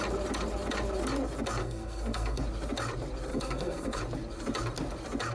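Domestic sewing machine stitching elastic onto fabric: a steady run of needle clicks over the motor's hum, stopping suddenly near the end.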